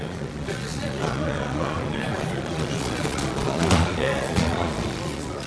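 Murmur of voices in a gym hall; about three and a half seconds in, a loud thump of bodies landing on the mat as one grappler is taken down, followed half a second later by a sharp smack.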